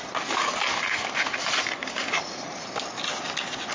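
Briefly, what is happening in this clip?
Plastic packaging and paper leaflets crinkling and rustling as they are handled, in irregular runs of crackles and small clicks.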